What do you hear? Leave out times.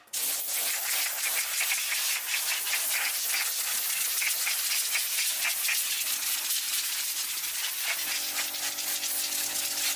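Compressed-air blow gun hissing loudly in one long continuous blast as it dries a washed alloy wheel.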